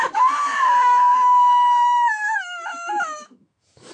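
A woman's voice holding one long, high, loud wailing note. It stays level for about two seconds, then drops in steps near the end before breaking off.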